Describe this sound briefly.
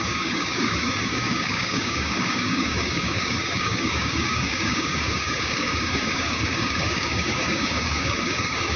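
Water gushing steadily over a concrete edge, an unbroken rushing noise that does not change.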